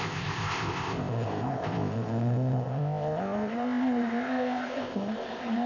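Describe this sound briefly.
Rally car engine at high revs.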